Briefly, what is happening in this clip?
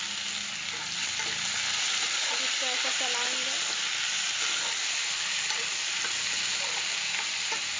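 Chopped cluster beans (guar phali) tipped into a kadhai of hot oil and tempering spices (tadka), sizzling loudly and steadily as they fry and are stirred with a spatula.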